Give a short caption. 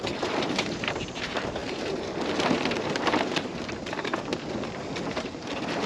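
Sailboat mainsail going up in the breeze: sailcloth flapping and rustling, with irregular knocks and clicks from the rigging, over wind noise on the microphone.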